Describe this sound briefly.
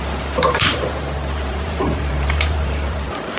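A few light clicks.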